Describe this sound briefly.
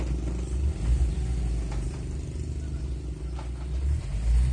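Motor vehicle driving, heard from inside the cab: a steady low engine rumble.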